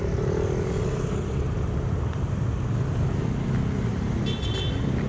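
Road traffic: motor vehicle engine noise over a steady low rumble, with a brief high-pitched squeal near the end.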